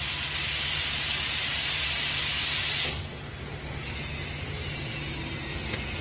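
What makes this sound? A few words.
hiss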